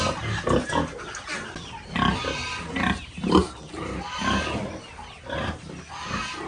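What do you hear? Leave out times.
Piglets squealing and grunting as they jostle to suckle from the sow, with many short, pitched squeals over lower grunts.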